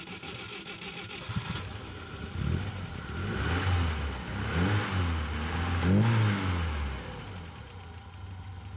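Moskvitch 412's inline four-cylinder petrol engine, just started after cylinder head repair and valve adjustment. It runs, is revved three times in quick succession, then settles back to idle near the end.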